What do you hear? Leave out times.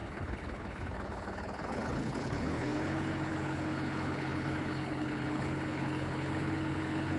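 John Deere 5405 tractor's three-cylinder diesel engine idling.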